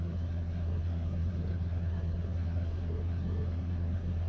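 Steady tyre noise on pavement under a low engine drone, heard from inside the closed cab of a Can-Am Defender Limited side-by-side cruising along the road; the tyres on the road are heard more than the machine.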